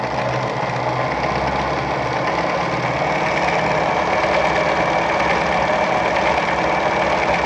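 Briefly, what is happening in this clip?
Singer 306M heavy-duty sewing machine running steadily at speed, stitching a decorative cam pattern through fabric.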